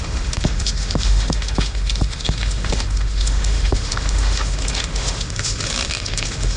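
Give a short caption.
Kittens eating wet cat food from a plate: wet chewing and smacking with many quick clicks, over a steady low rumble.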